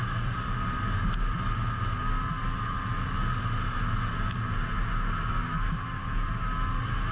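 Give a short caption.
Snowmobile engine running steadily at cruising speed, a low rumble under a steady high whine.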